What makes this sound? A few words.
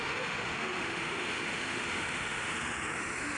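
truck engine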